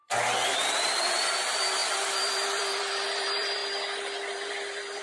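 Electric miter saw starting up, its motor whine rising quickly to a steady pitch as the blade spins up, then running while it cuts wood molding.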